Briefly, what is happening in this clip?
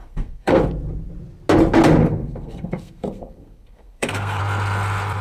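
A heavy cast-iron brake caliper and its carrier set down in a parts washer's tray with a few loud knocks.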